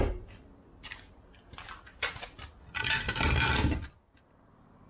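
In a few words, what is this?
handling noise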